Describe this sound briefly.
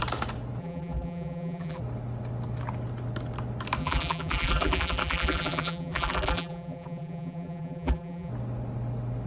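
Rapid clicking and tapping like typing, in two runs.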